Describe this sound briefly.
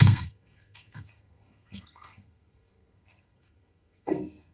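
Raw potato chunks dropped by hand into a plastic blender jar, knocking and clattering in several handfuls.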